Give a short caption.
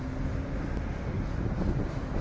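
Container wagons of a KiwiRail freight train rolling past: a steady rumble of steel wheels on rail with irregular clatter.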